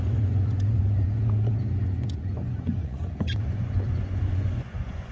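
Steady low hum of a boat motor, with scattered light knocks and clicks over it. The hum cuts off suddenly about four and a half seconds in.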